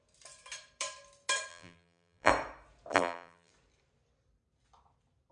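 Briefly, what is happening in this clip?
A metal serving spoon clinks and scrapes against a glass bowl several times, the clinks ringing briefly, as salad is scraped out onto a plate.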